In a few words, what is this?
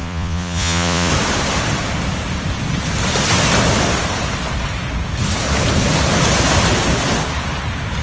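lake waves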